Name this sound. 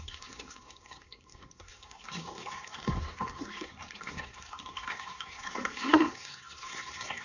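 water tap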